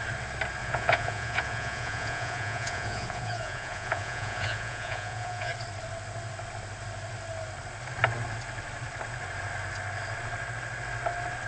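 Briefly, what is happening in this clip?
Off-road 4x4's engine running steadily at low revs as it crawls over a rutted mud track, with a wavering whine above it and occasional sharp knocks and rattles as the vehicle jolts over bumps.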